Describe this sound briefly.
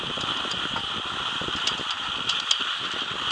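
Ride on a surface drag lift: a steady hiss of sliding over the packed snow track, with a continuous irregular rattle and clicking from the lift's towing pole and hanger.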